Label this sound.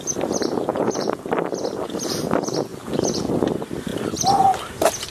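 footsteps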